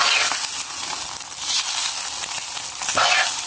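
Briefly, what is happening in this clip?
Fried rice sizzling in a hot metal pan as a spatula stir-fries it.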